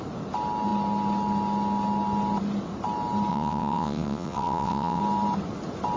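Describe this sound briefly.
Wireless Emergency Alert on a phone: a two-tone attention signal sounding in its cadence of one long tone and two short ones, repeating, while the phone's vibration buzzes along with the first few tones. Steady vehicle noise runs underneath.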